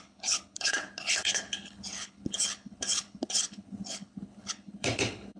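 Spoon scraping thick chocolate custard out of a metal pot into a baking pan, in short strokes about two a second, with one louder scrape near the end.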